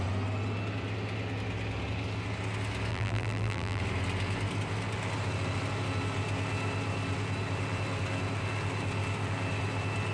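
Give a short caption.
Tractor engine running steadily under load while driving a Papec one-row forage chopper cutting standing corn, the chopper's cutterhead and blower running with it.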